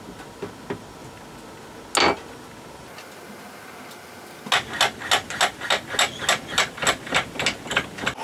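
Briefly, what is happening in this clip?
Mallet tapping the aluminium workpiece in the mill vise to set it square: one sharp knock.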